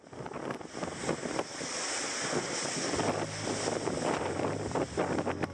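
Heavy ocean surf breaking and foaming against concrete breakwater blocks, with strong wind buffeting the microphone.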